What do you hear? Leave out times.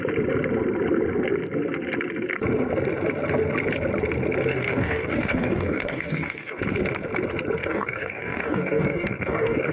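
Underwater sound picked up by a diver's camera: a steady, rumbling wash of water and bubbles, with a few sharp faint clicks.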